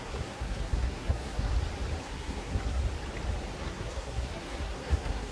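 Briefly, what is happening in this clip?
Small forest brook trickling over stones: a steady rush of running water, with an uneven low rumble underneath that swells and falls.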